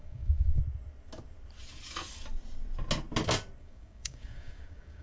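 A few sharp knocks and clicks with a short scraping rustle between them: a removable sink cover being lifted and set down on the countertop.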